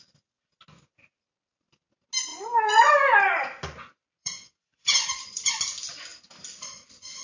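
A dog howls once, a wavering call lasting about a second and a half, starting about two and a half seconds in. High squeaks from her toy come at the start of the howl and again repeatedly over the last few seconds.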